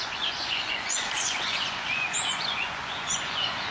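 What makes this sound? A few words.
songbird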